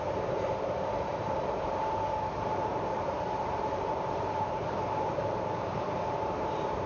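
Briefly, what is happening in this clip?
Inside a C751B metro train car running at steady speed: an even rumble from the wheels and running gear.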